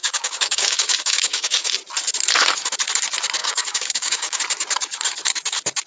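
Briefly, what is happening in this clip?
Aerosol spray paint can hissing in two long bursts as paint is sprayed, each starting with a sharp spit.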